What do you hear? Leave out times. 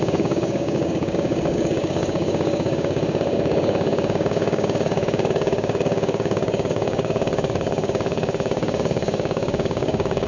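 A minibike's small single-cylinder four-stroke engine running steadily under way at cruising speed.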